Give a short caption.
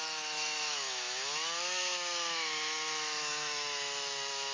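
Two-stroke gas chainsaw cutting into a standing tree trunk at full throttle, its engine pitch wavering up and down as the chain loads in the wood.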